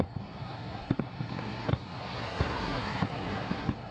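Fireworks display: a rapid series of sharp bangs from bursting shells, roughly two a second, with a rushing hiss that swells through the middle and cuts off near the end.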